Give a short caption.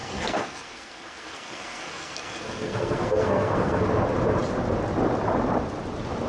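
Heavy summer rain hissing steadily.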